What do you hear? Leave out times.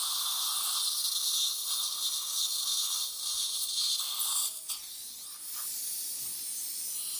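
Implant drill in a surgical contra-angle handpiece cutting the implant osteotomy in lower molar bone under saline irrigation and suction, making a steady hissing noise.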